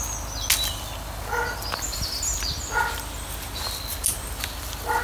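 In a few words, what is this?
animal call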